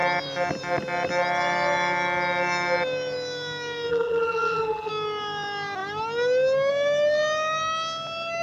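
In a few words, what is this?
siren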